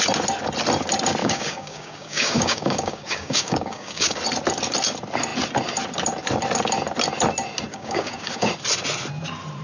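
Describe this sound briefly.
Scattered metallic clinks, taps and tool-handling knocks on an ATV's swingarm pivot bolt as it is worked loose.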